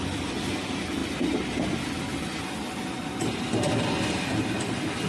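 Metal clicks and knocks as toggle clamps are released and the side access door of a gyratory screen is lifted off: two knocks a little under one and a half seconds in, then a cluster of clanks a little over two and a half seconds in. Steady workshop noise runs underneath.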